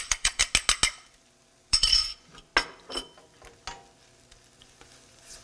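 A utensil clinking rapidly against a bowl as an egg is beaten, about eight clicks a second for just over a second. Then a brief hiss about one and a half seconds in and a few light clinks.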